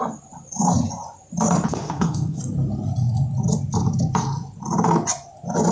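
Large tailor's scissors snipping through cotton fabric: a series of short cuts about once a second, with one sharp click about one and a half seconds in.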